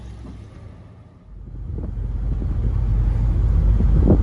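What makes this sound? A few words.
car engine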